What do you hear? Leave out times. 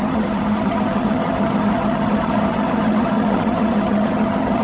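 The Aston Martin V12 Vantage AMR's V12 engine idling steadily through its AMR titanium exhaust, a steady low hum that slowly grows a little louder.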